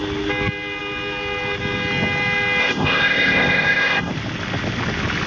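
Car horns sounding in long held blasts, the honking of a wedding car convoy as it sets off: one blast runs from about half a second in to about three seconds, and another runs on to about four seconds. After that the horns stop and only a rush of vehicle noise remains.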